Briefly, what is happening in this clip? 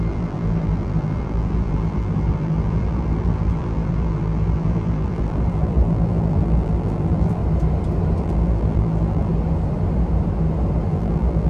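Steady drone of a jet airliner's cabin in cruise, engine and airflow noise heaviest in the low end with a constant hum.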